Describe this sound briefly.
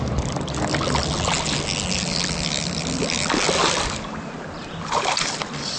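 Water splashing and trickling as a hooked smallmouth bass is fought on a fly line.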